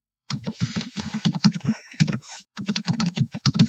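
Typing on a computer keyboard: a quick run of key clicks that starts about half a second in and breaks off briefly near the middle.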